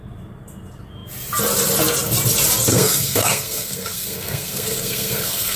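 A kitchen tap is turned on about one and a half seconds in, and water runs steadily into a sink. There are two short, loud knocks near the three-second mark.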